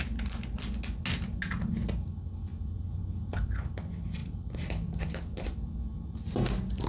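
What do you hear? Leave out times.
Crinkling plastic bags of diamond-painting drills.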